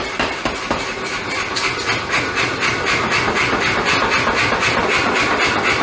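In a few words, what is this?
power hammer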